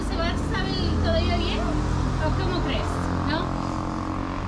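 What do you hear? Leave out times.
Talking over the low, steady rumble of a motor vehicle's engine running close by.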